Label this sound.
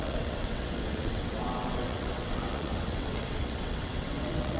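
rumble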